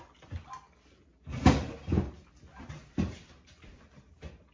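A door or cupboard being opened and shut: several separate knocks and thuds, the loudest about one and a half to two seconds in.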